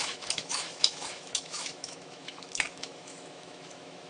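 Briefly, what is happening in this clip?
Crunchy potato snack pieces (Ogamja Honey Milk) bitten and chewed close to the microphone. The crisp crunching comes in bursts, with quieter pauses between mouthfuls.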